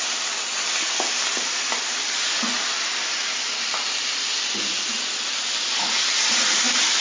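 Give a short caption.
Diced raw chicken sizzling in hot oil with ginger-garlic paste in a frying pan, stirred with a wooden spatula that knocks lightly against the pan.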